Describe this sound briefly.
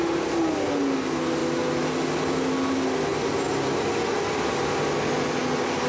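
Transit bus drivetrain heard from inside the cabin.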